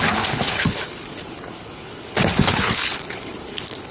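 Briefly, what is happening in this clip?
Split firewood logs being picked up and restacked on a fallen woodpile: irregular wooden knocks and clatter mixed with rustling and crunching in snow.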